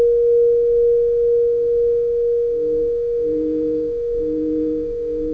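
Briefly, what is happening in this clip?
Alchemy crystal singing bowls ringing in two steady, sustained tones while a wooden mallet is rubbed around a bowl's rim.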